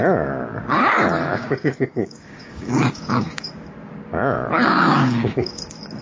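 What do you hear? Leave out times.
Maltese puppy growling in rough play while mouthing at a hand.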